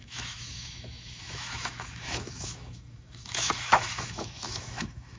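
Paper pages of a paperback book being turned and pressed flat by hand: soft rustling swishes, the loudest about three and a half seconds in.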